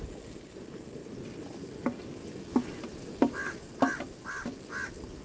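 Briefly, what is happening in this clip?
Conch meat and onion-tomato masala frying in a wide aluminium pan with a low sizzle.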